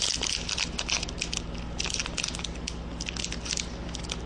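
Foil trading-card pack wrapper crinkling and crackling as a pack is handled, in bursts at the start and about two seconds in, with scattered crackles between.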